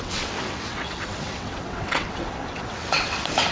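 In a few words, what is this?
cat eating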